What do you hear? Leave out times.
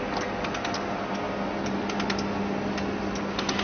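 Laser welding machine running with a steady hum, while sharp, light clicks and ticks come at irregular intervals.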